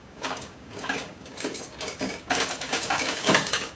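Small metal hand tools clinking and rattling as they are handled and a screwdriver is picked up: a quiet start, then irregular clicks and clatter, busiest near the end.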